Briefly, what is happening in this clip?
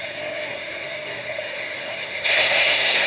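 Cylinder blowdown steam hiss played by the Soundtraxx Tsunami sound decoder through the model locomotive's speaker.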